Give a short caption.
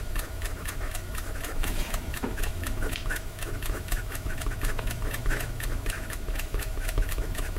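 Leonardo Momento Magico fountain pen's medium steel nib writing on notebook paper.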